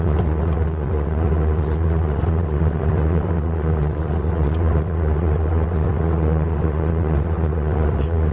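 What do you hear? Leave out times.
Cabin noise of an Airbus A320 heard beside its IAE V2500 turbofans during the climb: a loud, steady drone of engine and rushing air, strongest in a deep low rumble.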